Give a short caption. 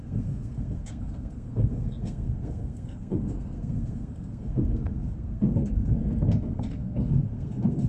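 Low, uneven rumble with a few thumps, the running noise of a train.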